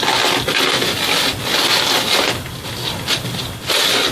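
Plastic cling film crinkling and rustling in the hands as it is pressed and folded around a block of dough, with a sharper crackle near the end.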